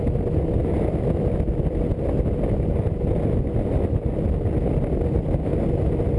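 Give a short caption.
Motorcycle at a steady freeway cruise: heavy wind rush on the microphone over the steady drone of a 1984 BMW R100RS's air-cooled boxer twin engine, holding an even pitch.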